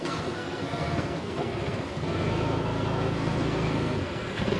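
A motor vehicle's engine running close by, growing louder about two seconds in and then holding steady.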